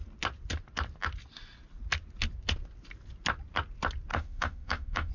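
An abalone (ormer) foot being pounded on a rock to tenderize it: quick, sharp knocks at about four a second, with a brief pause a little under two seconds in, stopping shortly before the end.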